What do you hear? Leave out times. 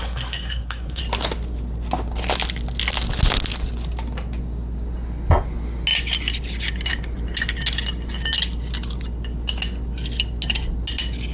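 Plastic packaging crinkling and tearing as machined metal motorcycle riser and clamp parts are unwrapped and handled, with the parts knocking and clinking against each other and the table.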